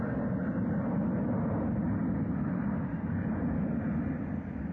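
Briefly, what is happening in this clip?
Jet airliner's engines passing low overhead.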